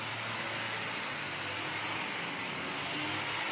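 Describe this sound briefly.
Steady road traffic noise, with the low hum of vehicle engines coming and going.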